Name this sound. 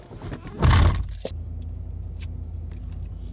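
truck engine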